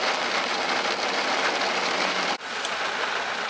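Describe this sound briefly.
Steady rain hissing on a car's windscreen and roof, heard from inside the car.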